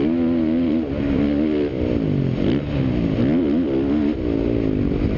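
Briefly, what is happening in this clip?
Motocross dirt bike engine revving hard through a lap.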